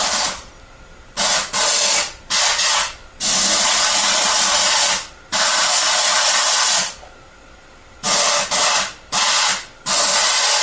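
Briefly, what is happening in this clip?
Airbrush spraying paint in bursts of hiss as the trigger is pressed and released, some bursts long and some a quick run of short taps.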